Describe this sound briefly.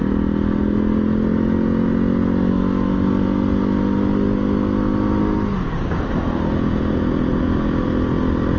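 Janus Phoenix 250's single-cylinder engine pulling under acceleration, its pitch climbing steadily.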